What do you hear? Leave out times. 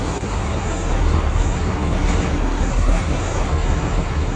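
Steady rumble and hiss of a moving chairlift ride.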